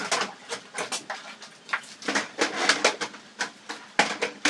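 Metal frame of a screen door knocked and rattled by hand as it is fitted into a doorway: a run of irregular sharp knocks and clatters.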